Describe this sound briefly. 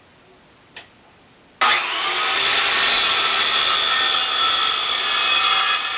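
Handheld circular saw cutting a pine board along a clamped straight-edge guide. It comes in with a few knocks and clicks of handling.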